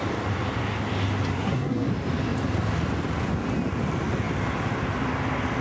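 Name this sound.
traffic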